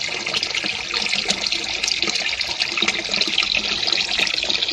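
Spring water running from a metal pipe spout in a thin stream and splashing steadily into a water-filled basin.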